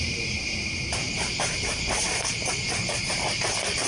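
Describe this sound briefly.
Night insects, crickets among them, chirring steadily.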